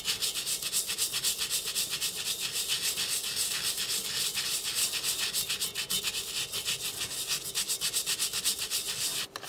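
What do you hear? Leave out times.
A toothbrush scrubbing the wet, rusty steel of a WWII German helmet: fast, scratchy back-and-forth strokes.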